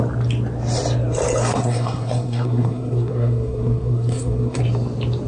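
People chewing instant noodles, with a few small clicks and mouth noises, over a steady low hum.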